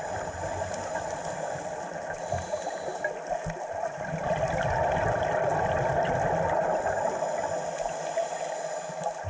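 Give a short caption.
Scuba regulator breathing heard underwater.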